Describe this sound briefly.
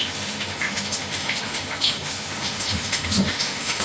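Tap water running into a stainless-steel kettle with a crackly splashing hiss.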